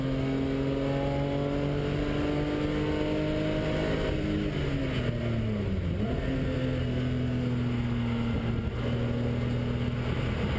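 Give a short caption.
BMW engine heard from inside the cabin on a track lap, pulling through the gears with its pitch climbing slowly along the straights.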